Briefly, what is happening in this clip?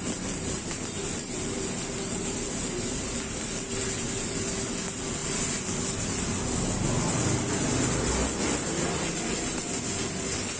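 Stick (SMAW) welding arc burning on a round steel pipe joint, sizzling without a break, with a steady hum underneath.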